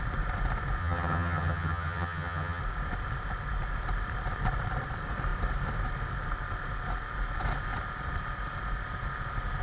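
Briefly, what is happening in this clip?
Motorcycle engine running steadily at low road speed, heard from a camera mounted on the bike, with a deep rumble of wind and road noise underneath.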